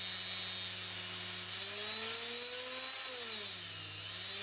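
Universal brushed washing machine motor running on mains with a high whine and a steady low hum. About two seconds in the whine rises in pitch, then drops around four seconds and climbs again near the end as the motor is slowed by loading its shaft by hand and then freed.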